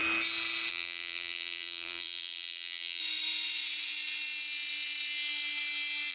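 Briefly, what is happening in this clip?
Dremel rotary tool running at mid speed, a steady high-pitched whine as its bit grinds and melts through a plastic model-kit panel.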